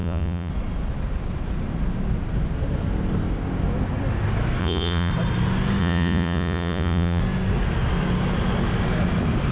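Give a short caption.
Road traffic noise of cars and motorcycles, with a steady low rumble of wind on the microphone as the camera moves along the road.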